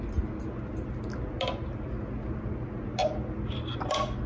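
A few short, sharp clicks over quiet room tone, the loudest a double click near the end.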